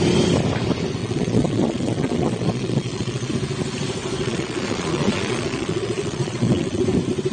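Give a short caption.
Motorcycle engine running steadily at low revs.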